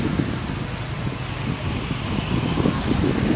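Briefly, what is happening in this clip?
Street traffic heard from a moving motorbike: a steady low rumble of engines and wind on the microphone, with indistinct voices now and then.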